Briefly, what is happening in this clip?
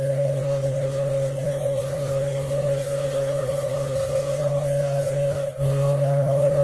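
Small DC motor of a homemade bottle-and-cardboard vacuum cleaner running with a steady whine while it sucks up paper scraps.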